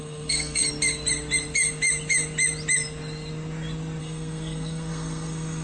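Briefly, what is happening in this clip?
A person humming a steady, low, unbroken 'mmm' in bhramari (bee) breathing.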